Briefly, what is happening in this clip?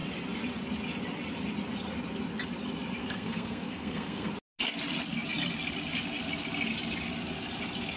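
Rui (rohu) fish pieces frying in hot mustard oil in a kadai: a steady sizzle with scattered small spatter ticks.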